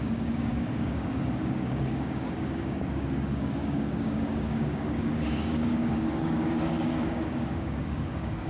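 Steady low engine drone with a couple of held low hums, like distant motor traffic over a city.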